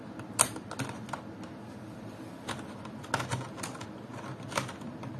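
Key presses on a Rampage KB-R221 membrane keyboard: scattered, uneven clicks of single keys, the loudest about half a second in.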